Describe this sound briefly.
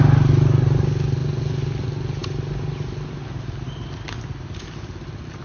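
A motor vehicle's engine passing.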